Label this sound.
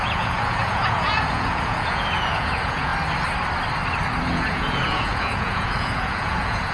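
birds and insects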